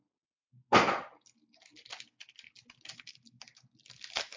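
A short, sharp rip of card packaging about a second in, followed by the crinkling and crackling of a trading-card pack's foil wrapper being handled and opened.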